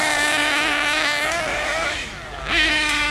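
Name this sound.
nitro engine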